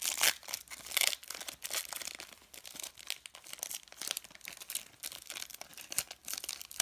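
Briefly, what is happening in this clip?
A foil Pokemon VS booster pack wrapper crinkling and tearing as it is pulled open by hand, in a continuous crackle with sharper rips now and then.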